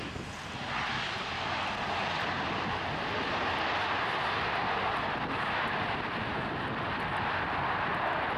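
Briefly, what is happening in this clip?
A twin-engine business jet landing, with wind buffeting the microphone as it comes in on approach with a faint engine whine.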